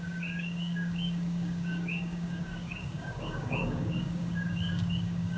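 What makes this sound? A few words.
singing bowl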